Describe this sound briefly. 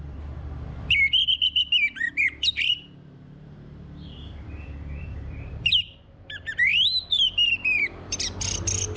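Orange-headed thrush singing.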